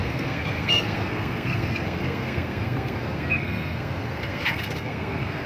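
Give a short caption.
Steady street traffic noise, a low even hum of passing vehicles.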